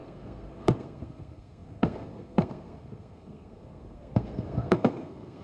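Aerial fireworks shells bursting overhead: about eight sharp booms at uneven intervals, several coming close together near the end, each trailing off in a short echo.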